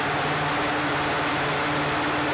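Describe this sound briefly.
Small gasoline engine of a hot air balloon inflator fan running, with the rush of air from the fan.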